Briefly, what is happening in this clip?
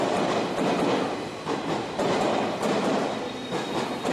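Tokyo Metro 16000 series electric train pulling into an underground station.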